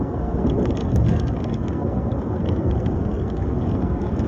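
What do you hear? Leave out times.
Steady road noise inside a car cruising at highway speed: an even rumble of tyres and engine with no change in pace.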